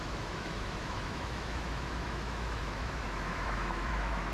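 Steady rushing roar of the Niagara River rapids, with a deep rumble underneath that swells toward the end.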